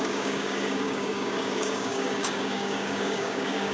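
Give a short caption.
Angle grinder with a thin abrasive cut-off disc cutting through a flat steel bar, a high-pitched grinding screech in several passes with short breaks between them.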